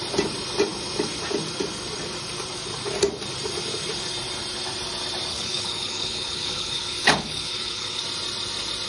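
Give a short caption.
Interlocking block-making machine running with a steady motor hum.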